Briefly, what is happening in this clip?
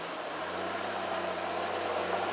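Engine of a Toyota four-by-four pickup pulling up a muddy dirt track, growing steadily louder as the truck approaches.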